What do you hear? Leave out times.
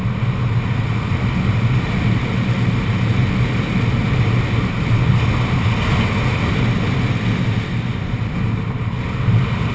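Steady rush of wind from the airflow over a hang glider's wing and the wing-mounted camera's microphone in gliding flight, with a constant low rumble.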